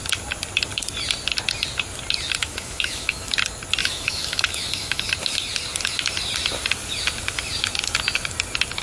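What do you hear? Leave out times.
Dried red chillies frying in hot oil in a clay pot, crackling and popping sharply.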